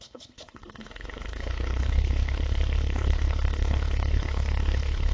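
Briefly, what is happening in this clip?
Compressed-air rotary flap engine fed at 2 bar, driving a carbon-fibre propeller.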